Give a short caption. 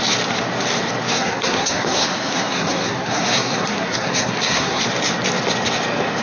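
Potting mix being handled and pressed around a plant in a small pot: quiet rustling and scraping of the soil with scattered light clicks and taps.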